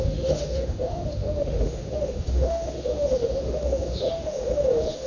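A pigeon cooing, a low rolling coo repeated over and over, with faint high chirps of small birds now and then.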